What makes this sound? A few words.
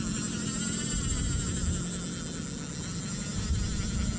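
fishing reel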